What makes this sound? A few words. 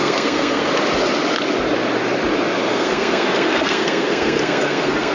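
river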